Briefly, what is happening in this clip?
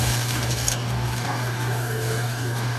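Kitchen cooking sounds.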